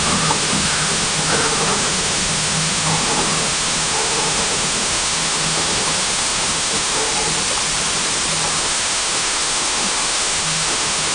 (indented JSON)
{
  "title": "shedded poplars X gusts",
  "date": "2022-01-16 14:00:00",
  "description": "...leafless poplars in 3-4ms gusts...",
  "latitude": "37.85",
  "longitude": "127.75",
  "altitude": "125",
  "timezone": "Asia/Seoul"
}